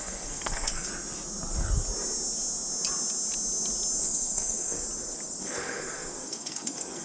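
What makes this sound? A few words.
insects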